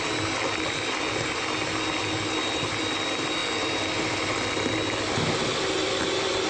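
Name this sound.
hand mixer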